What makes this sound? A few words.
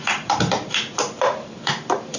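clicks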